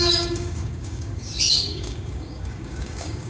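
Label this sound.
parrot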